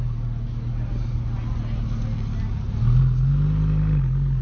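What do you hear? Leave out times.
Sports car engines running at low revs as the cars roll slowly past.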